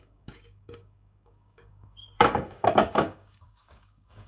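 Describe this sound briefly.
Utensils and containers knocking and clinking against a mixing bowl as spices are added to the chopped vegetables.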